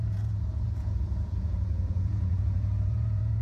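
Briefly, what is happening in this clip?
1964 Corvette's small-block V8 heard from inside the open cockpit while driving.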